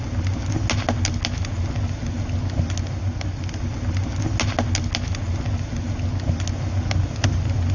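Wood fire burning: a low steady rumble of flames with sharp crackling pops, which come in two small clusters about a second and a half and about four seconds in.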